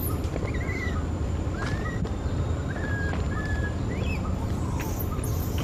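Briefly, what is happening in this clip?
Baby macaque crying.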